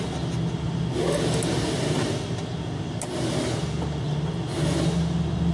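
Steady low hum of a vehicle engine idling, with two sharp clicks, one just after the start and one about three seconds in.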